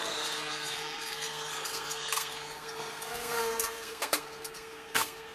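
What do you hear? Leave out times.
Rope being pulled and worked over a truck's tarpaulin cover, with scraping and faint squeaks and a few sharp knocks, over a steady mechanical hum.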